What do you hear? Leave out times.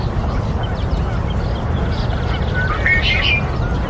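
Scattered bird calls over a steady low rumble.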